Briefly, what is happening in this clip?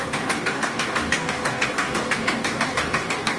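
V-bottom paper bag making machine running.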